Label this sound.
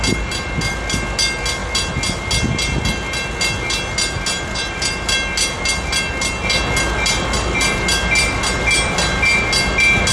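train horn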